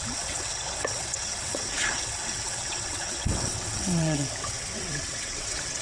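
Water trickling and dripping as small fish are emptied from a fishing net into a metal bucket, with a few light clicks and a single knock about three and a half seconds in.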